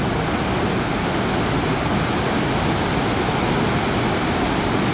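Steady roar of rushing water from Blackwater Falls, running high with floodwater, an even unbroken rush.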